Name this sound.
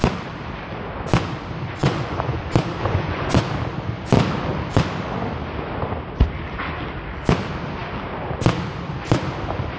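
fireworks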